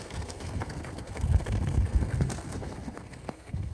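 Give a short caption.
Bicycle tyres rolling over a gravel track.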